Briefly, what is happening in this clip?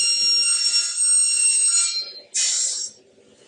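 Pneumatic clamps on an aluminum upcut saw engaging: a hiss of compressed air.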